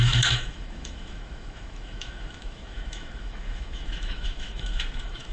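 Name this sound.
airsoft rifle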